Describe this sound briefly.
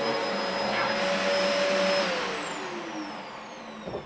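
Dyson DC04 dual-cyclone upright vacuum cleaner running with a steady rushing hum and a high whine.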